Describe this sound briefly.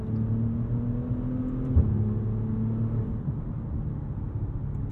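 The 2020 Maserati Levante GranSport's twin-turbo V6 is heard from the driver's seat through in-ear binaural microphones. It runs steadily under light load.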